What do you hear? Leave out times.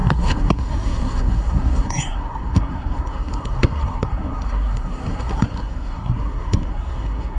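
Footballs being kicked and struck during a pre-match warm-up on artificial turf.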